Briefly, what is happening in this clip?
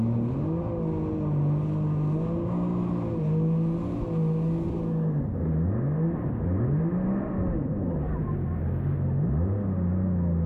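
Jet ski engine running under way, its revs rising and falling over and over as the throttle is worked in the chop. A hiss of rushing wind and water comes and goes over it.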